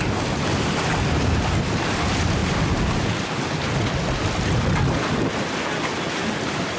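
Strong wind buffeting the microphone in a steady low rumble, over the wash of choppy, rough sea water.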